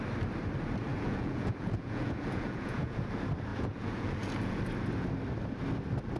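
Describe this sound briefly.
2012 Mini Cooper S's turbocharged 1.6-litre four-cylinder heard from inside the cabin at track speed, its note rising and falling with the revs, under heavy wind and road noise.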